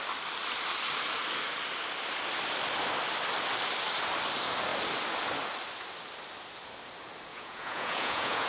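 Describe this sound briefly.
Small Pacific waves breaking at the shore and washing up a sandy beach, a steady surf hiss that swells in several surges.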